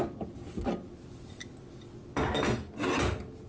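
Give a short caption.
Crescent wrench clicking and scraping on a kitchen faucet's stem nut as it is loosened.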